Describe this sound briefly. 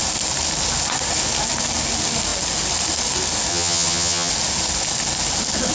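Pork neck slices and garlic sizzling on a round tabletop barbecue grill plate: a steady frying hiss with a few faint clicks.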